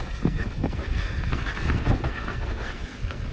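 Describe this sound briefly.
Mountain bike riding a rough dirt singletrack: wind buffeting the helmet camera's microphone over the noise of the tyres on dirt, with frequent knocks and clicks as the bike rattles over bumps.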